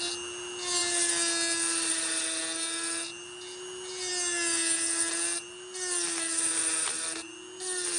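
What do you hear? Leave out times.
Dremel rotary tool running steadily while its carbide bit grinds excess metal out of a motorized-bicycle exhaust header flange opening, port matching it to the gasket.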